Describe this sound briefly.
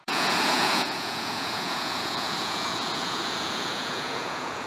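Water rushing through the open paddles of a canal lock.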